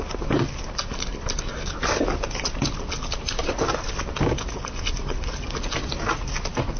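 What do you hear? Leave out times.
Cooked prawn shells cracking and crackling as they are peeled apart by gloved hands, with irregular sharp clicks, and bites and chewing in between.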